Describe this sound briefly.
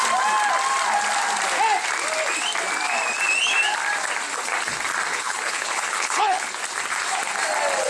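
Applause from audience and performers, steady throughout, with cheers and whoops rising over the clapping.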